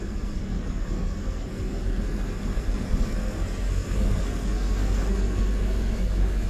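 Tata 1512 truck's diesel engine running steadily on the move, with tyre and wind noise.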